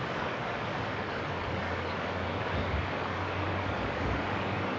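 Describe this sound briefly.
Steady rushing of river water over shallow rocky rapids.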